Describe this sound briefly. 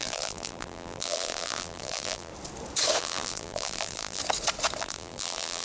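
Wet spring snow crunching and scraping in irregular bursts as it is scooped up by hand and into a metal pot, with a few louder knocks of the pot.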